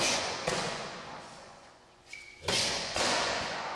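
Martial-arts strikes smacking against a hand-held pad, the first a kick: two pairs of sharp hits, the hits in each pair about half a second apart, each ringing on in a large hall.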